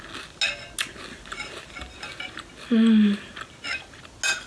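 A spoon clinking against a cereal bowl a few times, with one sharp click near the end, and a short hummed "mm" of approval about three seconds in. The sound cuts off to dead silence just before the end.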